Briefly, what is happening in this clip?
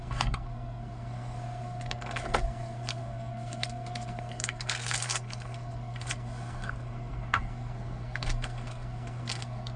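Metal clinks, clicks and knocks of camping cookware being handled on a wooden table: a single-burner gas stove and a hot sandwich maker being fitted together.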